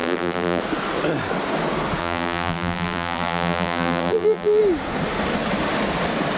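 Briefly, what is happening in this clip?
Waterfall's water rushing steadily and loudly.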